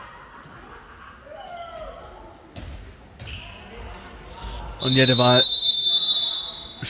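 Ball bounces and distant players' voices echo in a sports hall, then a referee's whistle blows long and steady about five seconds in, signalling a foul.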